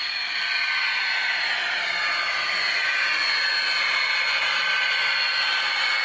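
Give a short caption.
HO scale model train running on the track: a steady high-pitched whine from the locomotive's motor and running gear, with a few tones that slowly dip and rise in pitch.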